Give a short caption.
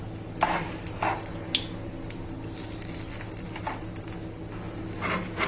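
Steel spoon tapping and scraping against a non-stick appe pan as batter is spooned into its cups: a few soft, irregular clicks and wet dabs over a faint steady hum.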